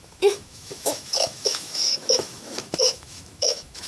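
A small child's short whimpering cries: about six brief sobs spread over a few seconds, with quiet gaps between them.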